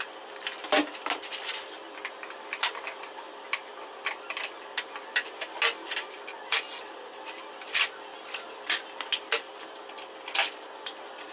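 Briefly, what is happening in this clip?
Irregular clicks, clinks and clatter of hand tools against the metal and plastic parts of a wall-mounted split air-conditioner indoor unit being taken apart, with one longer rasp late on.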